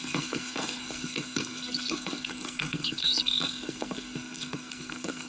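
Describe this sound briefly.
Chopped onions and spices sizzling in oil in a stainless steel pot while a wooden spoon stirs, scrapes and knocks against the pot; later raw chicken pieces are turned through the mixture. A steady low hum runs underneath throughout.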